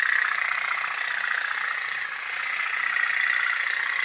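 Tin pop-pop toy steamboat running on a small candle flame, its little steam engine pulsing in a rapid, steady tuk-tuk-tuk.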